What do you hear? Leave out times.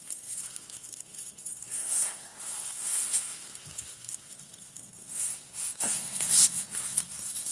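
A hand rustling through moss and dry grass and pulling mushrooms from the forest floor: irregular crackling and tearing, in several bursts.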